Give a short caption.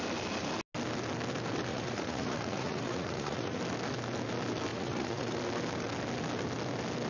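Steady, loud in-cabin noise of a Pilatus PC-6 Turbo Porter in cruise flight: the turboprop engine and propeller drone at an unchanging pitch, mixed with rushing air.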